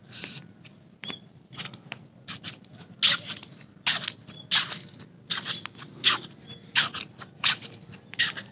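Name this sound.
footsteps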